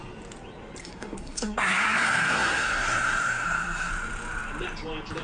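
A man exhales a long, loud, breathy "haaah" through his open mouth, starting suddenly about one and a half seconds in and fading over about three seconds, the way one blows out after a drink to cool a mouth burning from spicy food.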